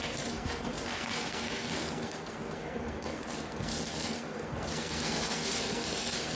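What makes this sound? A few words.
insulation foil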